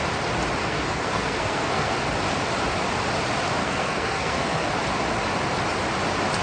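Steady, even rush of ocean surf washing against the rocks, mixed with wind.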